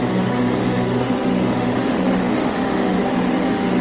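Steady low mechanical hum with a faint hiss, unchanging throughout.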